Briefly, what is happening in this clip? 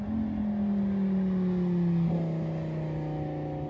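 High-performance sports cars accelerating hard one after another as they pull away, including a McLaren. The engines rev up and drop in pitch again and again through gear changes and passes.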